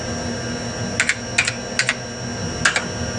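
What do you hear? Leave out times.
Keys struck on a Compaq Portable computer's keyboard.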